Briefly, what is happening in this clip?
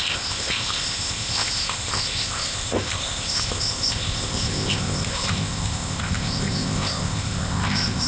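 Crickets chirping in short repeated pulses over a steady high insect drone, with scattered small mouth clicks and smacks from eating close by.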